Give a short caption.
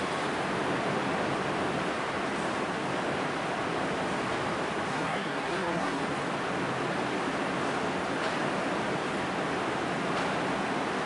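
Steady, even hiss of room noise with no change in level, with a few faint brief scratchy sounds now and then.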